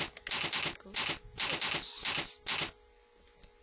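Computer keyboard being typed on: about a dozen sharp key clacks at an uneven pace over the first three seconds, then the typing stops. A faint steady hum runs underneath.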